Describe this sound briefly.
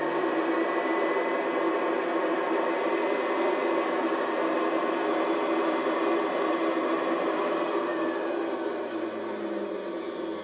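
Summit upright vacuum cleaner's motor running at full speed with a steady whine.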